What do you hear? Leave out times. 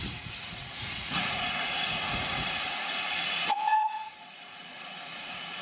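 GWR Manor-class 4-6-0 steam locomotive standing with steam hissing steadily.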